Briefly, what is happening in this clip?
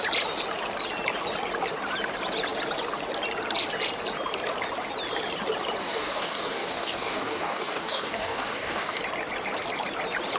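Stream and waterfall water running over rocks, a steady rushing.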